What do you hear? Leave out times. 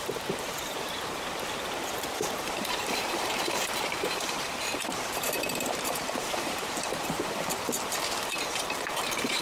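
Hand carving at a bench vise.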